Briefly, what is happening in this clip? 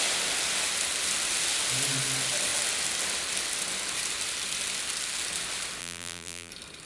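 Plastic sheeting crinkling and rustling as it is moved about, a dense crackle like rain. It thins out for a while.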